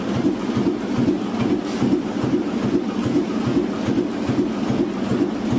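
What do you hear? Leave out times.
Sheet-fed banknote printing press running, a steady rhythmic mechanical clatter with a regular beat as the printed sheets feed through its rollers.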